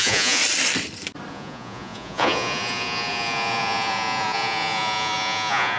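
Protective plastic film being peeled off a car's dashboard screen, a loud rasping tear for about a second and a half. After a pause comes a click, then the steady whine of a small electric motor on a powered part of the car for about three and a half seconds, stopping near the end.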